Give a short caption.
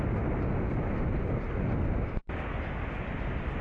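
Strong wind buffeting the microphone, with surf beneath.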